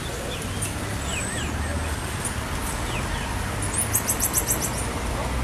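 Marmosets calling to one another with scattered short, high-pitched chirps and whistles that slide down in pitch. A quick run of very high ticks comes about three and a half seconds in, over a low steady rumble.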